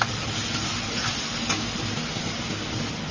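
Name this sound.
frying food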